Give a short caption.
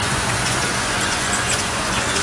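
Steady street background of traffic noise with a faint low hum and a few small clicks.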